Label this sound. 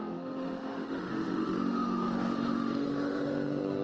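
vehicle engine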